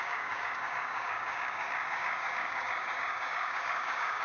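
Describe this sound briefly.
Long model freight train rolling along the layout track.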